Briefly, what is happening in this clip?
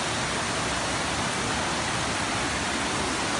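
Swollen, muddy floodwater rushing over rocks down a stream bed, a steady, even rush.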